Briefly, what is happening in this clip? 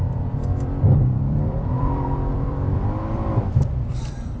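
Mercedes-AMG C63 estate's 4.0-litre twin-turbo V8, heard from inside the cabin, accelerating with its exhaust valves held open.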